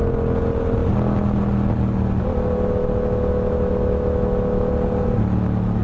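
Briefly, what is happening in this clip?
Yamaha R7's 689 cc parallel-twin engine running through a TOCE full-system exhaust while riding.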